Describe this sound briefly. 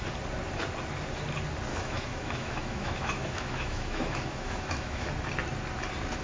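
A person chewing close to the microphone.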